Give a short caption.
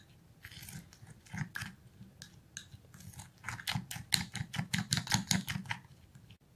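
Plastic spoon stirring and scraping a thick, dark paste of black seed, cocoa and coffee with lemon juice in a small glass bowl. A few separate clicks come first.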